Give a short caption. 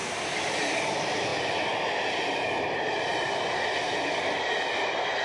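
Peppercorn A1 Pacific steam locomotive Tornado and its train passing through at speed.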